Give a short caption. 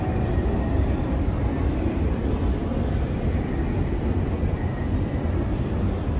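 Steady city street background: a low, unbroken rumble of traffic and crowd noise with faint voices mixed in.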